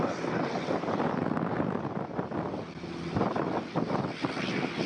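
Jet engines of a Boeing 747-400 freighter arriving to land, a steady loud rumble with a rough, crackling edge.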